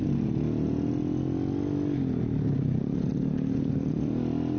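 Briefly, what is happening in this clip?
Honda Supra underbone motorcycle's engine running under load, its revs rising and falling with the throttle as it is ridden along a rough dirt trail, with other motorcycle engines running close ahead.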